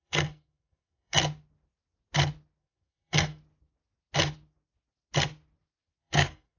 Sound effects > Objects / House appliances
Wall clock MKE600 Denoised
Subject : A home wall-clock ticking away. A denoised version Date YMD : 2025 July 12 Location : Albi 81000 Tarn Occitanie France. Sennheiser MKE600 P48, no filter.
wall-clock, processed, Tascam, tick, time, tick-tock, ticking, clock, Sennheiser, round-clock, FR-AV2, MKE600